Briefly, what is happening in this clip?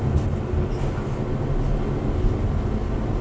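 1960s FIAM hydraulic-roped elevator machinery.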